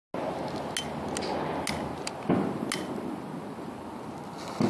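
Handling and lighting of a ground bloom flower firework on the ground: a few sharp clicks, roughly a second apart, and one duller knock over steady low background noise. The firework is not yet spinning or hissing.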